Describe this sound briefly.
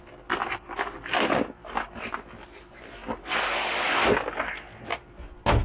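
Cardboard shipping box being opened by hand: packing tape slit and pulled, cardboard flaps bent open, and the card crackling, knocking and scraping in many short sharp sounds.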